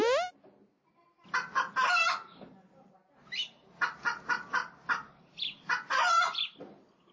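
A short, loud, sharply rising whistle, then a rooster crowing and clucking: two longer crows and a run of short, evenly spaced clucks between them.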